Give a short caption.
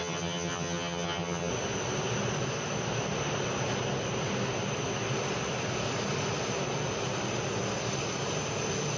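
E5 series Shinkansen train running into the station and slowing to a stop: a steady high-pitched whine over the rush of the train, with the rumble of wheels on rails growing as the cars pass.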